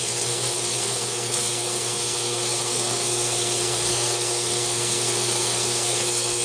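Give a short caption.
A steady blast of compressed air hissing from a copper tube onto titanium stock spinning in a Grizzly G0602 CNC lathe at 1200 rpm, over the lathe's steady motor hum.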